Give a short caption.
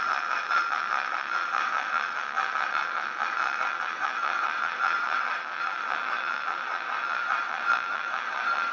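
Model freight train pulled by Roundhouse 2-8-0 locomotives running on the track, its wheels clattering over the rails with the whir of the models' motors.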